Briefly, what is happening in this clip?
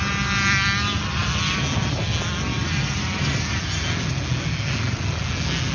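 Off-road motorcycles racing on a grass track over a steady low rumble.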